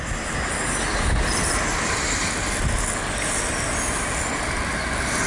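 Road traffic on a suburban street: a steady hiss, with low rumbles that swell about one and a half seconds in and again about three seconds in.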